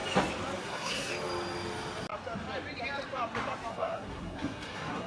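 Butcher's meat band saw running with a steady hum and a couple of knocks. About two seconds in there is a sudden cut to the chatter and bustle of a busy market crowd, with a few knocks.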